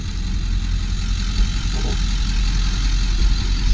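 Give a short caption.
1999 Ford F-250 Super Duty's 7.3-litre Power Stroke turbo-diesel V8 idling steadily.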